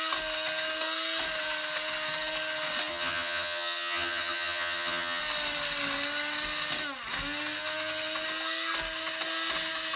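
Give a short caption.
Hand-held electric stick blender running steadily in a saucepan of boiled strawberries, puréeing them; its motor whine holds one pitch.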